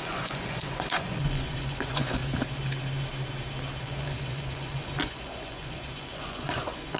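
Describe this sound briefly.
Crafting handling sounds while working on a needle-felted wool cat face in a wooden frame: scattered sharp clicks and light taps, about a dozen, irregularly spaced.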